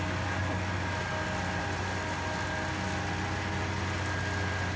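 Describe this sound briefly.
Truck-mounted Putzmeister 38-metre concrete boom pump running under load.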